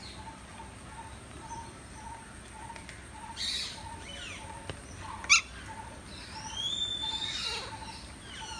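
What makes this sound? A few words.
parakeet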